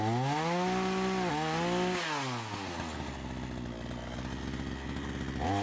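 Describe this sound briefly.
Two-stroke petrol chainsaw idling and revved in several bursts.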